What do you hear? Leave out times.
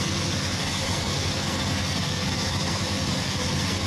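Steady drone of heavy open-cast mining machinery running close by: a low engine hum under a constant rushing noise, unchanging throughout.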